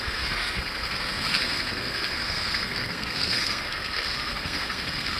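Steady rush of water along the hull and outrigger float of a small boat under way.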